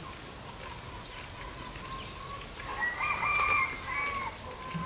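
A rooster crowing in the distance, one call of about a second and a half starting about three seconds in, over a faint steady tone and a fast regular ticking.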